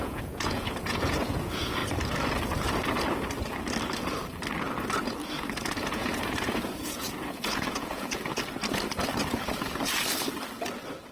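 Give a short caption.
Mountain bike riding a dirt trail: tyres on dirt and the bike rattling over bumps, with many sharp knocks and clicks and rushing air noise.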